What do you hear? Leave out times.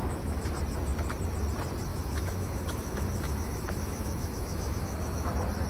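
Night insects calling in fast pulsed high trills, several at different pitches overlapping, over a low steady rumble.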